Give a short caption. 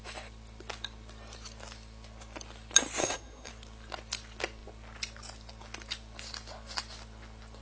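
Close-miked chewing and biting as a person eats fish, peppers and rice, with irregular small crunches and clicks.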